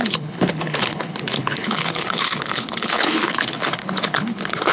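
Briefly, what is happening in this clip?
Trading-card pack wrappers crinkling and tearing as the packs are handled and ripped open by hand.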